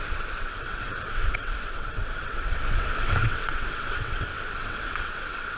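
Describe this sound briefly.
Whitewater rapid rushing and splashing around a kayak, a steady loud wash with a few heavy low thumps.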